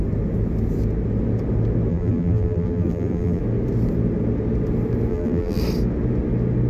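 Car cabin noise while driving: a steady low rumble of engine and tyres on the road, with a steady hum underneath. A brief hiss comes about five and a half seconds in.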